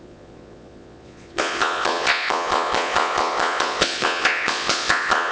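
One person clapping their hands alone, steadily at about five claps a second for some four seconds, starting about one and a half seconds in.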